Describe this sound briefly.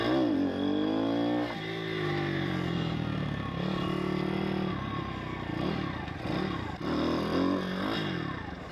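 YX 160cc single-cylinder four-stroke pit bike engine under way, revving up and easing off again and again so that its pitch climbs and drops repeatedly.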